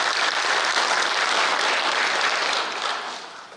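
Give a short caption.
Audience applauding.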